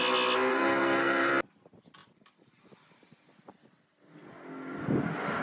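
Scroll saw running and cutting through a small piece of wood, its motor a steady hum, stopping abruptly about one and a half seconds in. After a near-silent stretch with a few faint ticks, wood glue is squeezed from a plastic bottle near the end.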